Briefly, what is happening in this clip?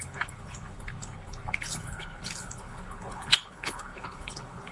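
Close-miked slurping and chewing of sesame-paste-coated glass noodles, with irregular wet smacking and clicking mouth sounds.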